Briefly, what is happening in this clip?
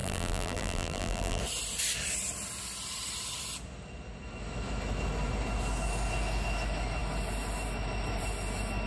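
Norfolk Southern SD70ACe diesel-electric locomotive, its EMD two-stroke V16 engine running as it rolls slowly past at close range over a switch, a steady loud deep rumble with wheels on the rail.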